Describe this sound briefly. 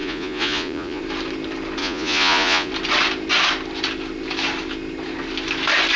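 Wrapping paper rustling and tearing in a series of short bursts as Christmas presents are unwrapped by hand, over a steady low hum.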